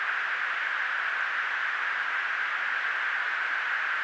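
Steady, even static hiss of an aircrew's cockpit intercom line between remarks.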